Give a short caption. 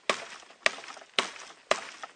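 Schrade SCAXE4 tactical tomahawk chopping into a dead conifer branch.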